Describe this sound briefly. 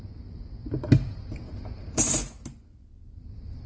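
Steel clutch plates of a 1955 Oldsmobile Hydra-Matic rear clutch clinking against one another and the steel drum as they are stacked in.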